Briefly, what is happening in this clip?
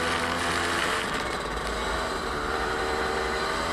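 Rotax two-stroke kart engine heard from onboard at race pace, climbing in pitch through long pulls and dropping off sharply a few times as the driver lifts for corners, with a steady hiss under it.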